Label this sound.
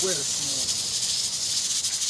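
hiss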